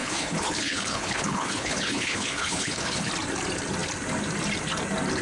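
Water running from a tap and splashing over hands being washed and rubbed together under the stream.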